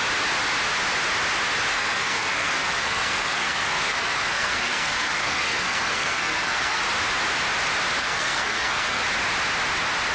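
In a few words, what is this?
applause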